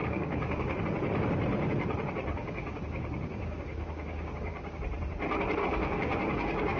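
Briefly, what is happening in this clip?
A steady engine rumble under a dense hiss of noise.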